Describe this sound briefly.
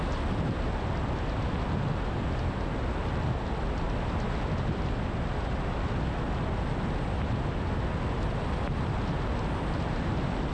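Steady road and wind noise of a car driving, an even rush heaviest in the low end, with no change in level.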